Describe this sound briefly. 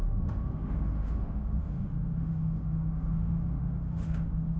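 Twin marine diesel engines of a motor yacht running at low speed, a steady low drone heard from the flybridge, with a few sharp clicks scattered through it as the engine controls are worked.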